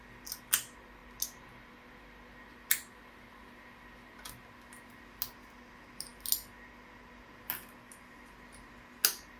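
About a dozen sharp, irregularly spaced clicks and taps from laptop parts and tools being handled during disassembly, over a faint steady hum.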